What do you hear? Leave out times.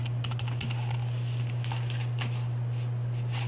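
Typing on a computer keyboard: irregular key clicks in short runs, over a steady low hum.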